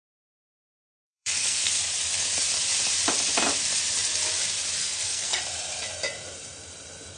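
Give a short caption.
Ham slices and two eggs sizzling in a cast-iron skillet, a steady hiss with small crackles. After a brief cut the sizzle returns much louder.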